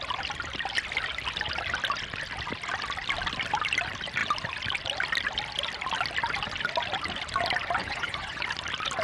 Early Braes Park, Glasgow, Glasgow City, UK - Hydrophone recording of Tollcross Burn
Underwater hydrophone recording of Tollcross Burn under small bridge at Early Braes Park, Glasgow.
26 June